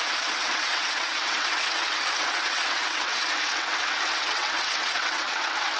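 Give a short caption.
Steady, even static hiss with nothing distinct standing out of it: the amplified noise floor of a phone recording taken in silence to catch a ghost's voice.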